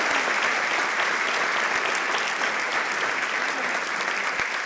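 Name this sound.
applause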